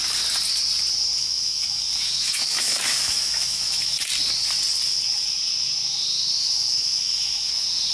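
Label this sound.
insects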